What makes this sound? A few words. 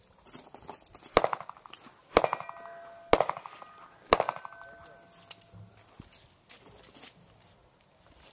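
gunshot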